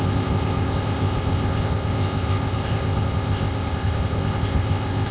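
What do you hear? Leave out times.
Colchester metal lathe running steadily, a low motor hum with a whine of gear tones over it.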